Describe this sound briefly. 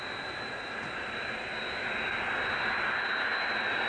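Kawasaki T-4 jet trainers taxiing, their twin turbofan engines running with a steady high whine over a broad rushing noise.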